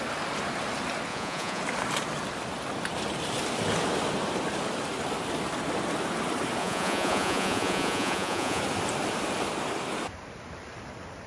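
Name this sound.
ocean waves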